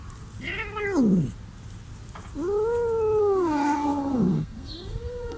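Hungry stray cats meowing for food: three drawn-out meows, the middle one about two seconds long and dropping in pitch at its end, the last starting near the end.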